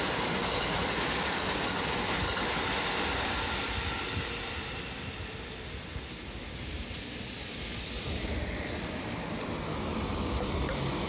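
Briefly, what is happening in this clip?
Meitetsu electric train passing on the tracks, its wheels rumbling on the rails.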